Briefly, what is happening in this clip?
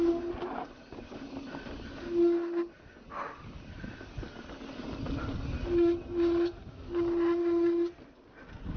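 Mountain bike brakes squealing in about seven short bursts of one steady pitched honk as the rider brakes on a dirt-trail descent, over the rumble of tyres and wind on the trail.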